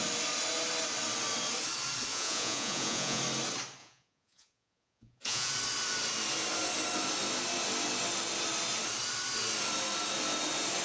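Cordless drill in plain drilling mode, not hammer, turning a Forstner bit through a Kreg concealed-hinge jig to bore a cup-hinge hole in a laminated board. The motor's whine shifts in pitch as the bit loads up. It stops about three and a half seconds in and starts again about a second and a half later.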